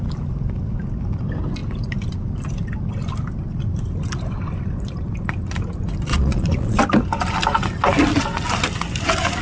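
Sea water lapping and dripping against the side of a small outrigger boat, over a steady low rumble. About six and a half seconds in, louder irregular splashing and dripping begin as the gill net is hauled up out of the water over the side.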